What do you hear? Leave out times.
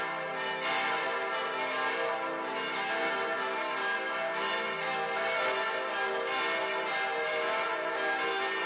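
Full peal of four 1953 Rincker bronze church bells, tuned e', g', a' and c'', swinging together on straight headstocks. Their clapper strikes overlap into loud, continuous ringing, heard close up in the bell chamber.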